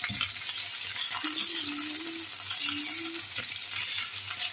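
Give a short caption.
Bone-in meat chops sizzling steadily in a hot nonstick frying pan, with now and then a click of metal tongs against the pan as they are turned.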